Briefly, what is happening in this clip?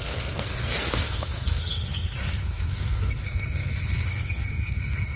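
Steady high-pitched drone of a forest insect chorus over a low rumble.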